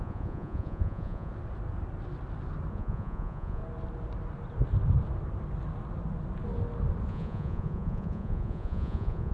Tateiricho, Moriyama, Shiga Prefecture, Japan - New Year 2017 Temple Bells and Fireworks
New Year's Eve temple bells, car traffic, and a few trains. At midnight fireworks announce the beginning of 2017, and a jet aircraft passes overhead. Recorded with an Audio-Technica BP4025 stereo microphone and a Tascam DR-70D recorder, both mounted on a tripod.